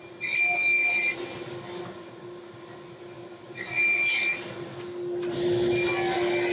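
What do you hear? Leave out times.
Ridgid table saw running with a steady hum, its blade cutting through pine boards in four separate passes, each cut a loud burst of high-pitched hissing whine.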